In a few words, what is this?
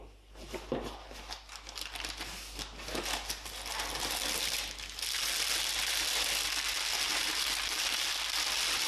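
plastic bag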